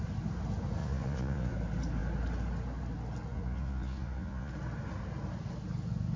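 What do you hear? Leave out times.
Road traffic: vehicle engines passing, the low engine rumble swelling and fading in turns.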